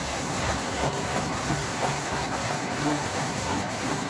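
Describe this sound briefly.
Gorenje SensoCare front-loading washing machine tumbling a wet wash load: the drum motor hums steadily while water and laundry slosh inside the drum.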